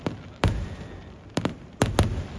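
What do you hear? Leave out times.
Fireworks display.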